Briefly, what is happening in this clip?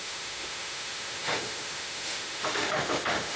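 Food sizzling steadily in a frying pan, with a utensil scraping and knocking against the pan in several short bouts of stirring.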